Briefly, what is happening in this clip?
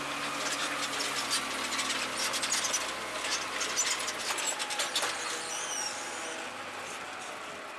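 New Holland TM130 tractor's diesel engine running under load as it pulls a Kverneland reversible plough through the ground, with the plough's steel frame and bodies clattering and rattling.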